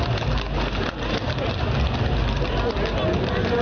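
Hooves of many horses clopping on an asphalt street in a dense, irregular stream of clicks, with indistinct crowd voices underneath.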